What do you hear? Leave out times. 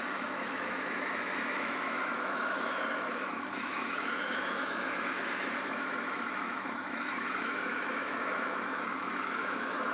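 Radio-controlled model wheel loader working: several motor whines rise and fall in pitch as it drives and lifts its bucket, over a steady engine-like hum.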